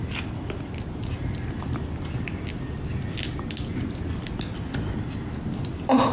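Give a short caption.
Crab leg shells cracking and snapping as they are broken apart by hand: a scattered series of sharp clicks.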